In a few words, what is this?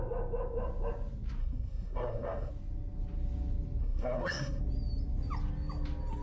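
dog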